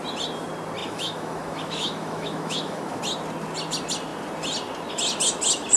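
Brown-headed cowbird nestling begging: short, thin, falling chirps about once or twice a second, quickening into a fast, louder run near the end.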